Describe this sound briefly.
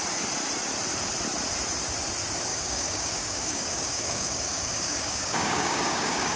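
Sea waves washing in over rocks and pebbles, a steady rushing noise that swells and eases in steps, over a steady high-pitched drone.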